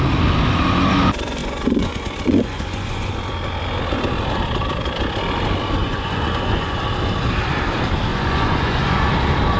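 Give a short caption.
KTM enduro dirt bike engine running under throttle while riding a rough trail, heard close up with wind noise on the microphone.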